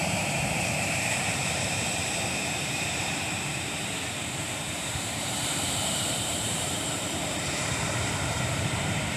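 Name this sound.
ocean waves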